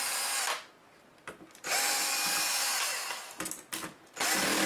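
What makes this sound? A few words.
electric screwdriver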